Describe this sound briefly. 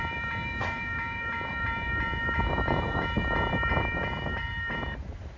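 Level crossing warning bells ringing steadily over the rumble and wheel clatter of a coal train's hopper wagons rolling past.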